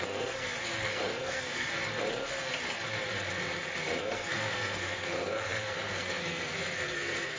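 ALLFA CG 9.8 outboard's two-stroke engine idling on its first run in a test tank, its note dipping and picking back up every second or so.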